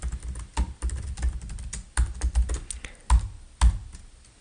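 Typing on a computer keyboard: a quick, uneven run of keystrokes, with two louder key presses near the end, after which the typing stops.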